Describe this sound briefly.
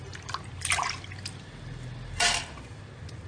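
Water dripping from freshly washed raw potato slices draining in a cloth, heard as scattered small drips and taps.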